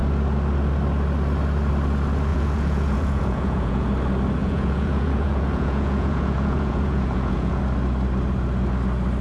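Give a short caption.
Magni Gyro M16 gyrocopter's engine and pusher propeller running at low power while taxiing on grass, a steady drone.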